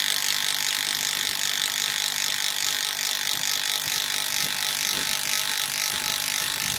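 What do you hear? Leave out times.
Bosch GDR 12V-105 cordless impact driver hammering under load as it drives a 20 mm bit into a timber board, a fast, even rattle of impacts.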